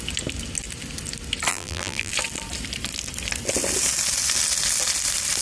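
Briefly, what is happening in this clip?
A small knife cutting thick green onion pieces by hand, heard as scattered sharp clicks and taps.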